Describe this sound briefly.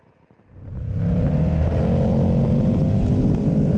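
Adventure motorcycle riding down a gravel road, with heavy wind rumble on the microphone over the engine note.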